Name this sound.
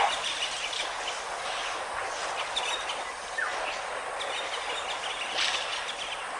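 elephant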